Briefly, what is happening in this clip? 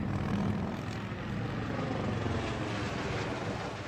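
Helicopter flying overhead.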